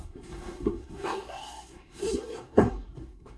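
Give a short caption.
A young child's short breathy vocal sounds and brief murmurs.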